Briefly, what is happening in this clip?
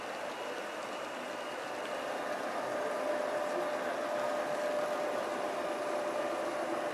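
Large-scale model trains running: a steady mechanical whir of locomotive motors, gears and wheels on track.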